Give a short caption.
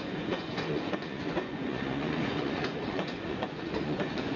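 A passenger train of MK1 and MK2 coaches rolling slowly past, its wheels clicking steadily over the rail joints.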